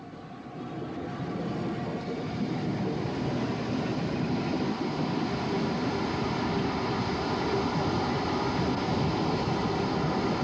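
Stanier Jubilee class three-cylinder steam locomotive moving slowly. Its sound swells about half a second in and then runs steadily and loud.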